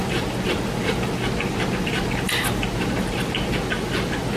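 Close-miked chewing of a mouthful of veggie cheeseburger with raw onion: scattered small mouth clicks, with one sharper click nearly two and a half seconds in.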